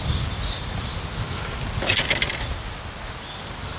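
A quick run of a few sharp clicks about two seconds in, over a faint low rumble and quiet outdoor background.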